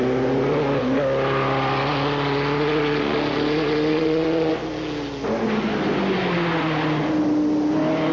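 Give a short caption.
Hillclimb race car engines under hard acceleration uphill, the note climbing in pitch and dropping back sharply at each gear change or as one car gives way to the next.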